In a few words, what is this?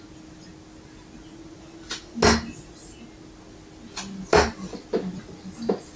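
darts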